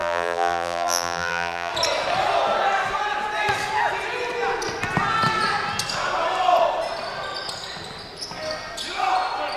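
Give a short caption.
Basketball game sounds in an echoing gym: the ball bouncing on the hardwood court amid players' and spectators' shouting voices throughout.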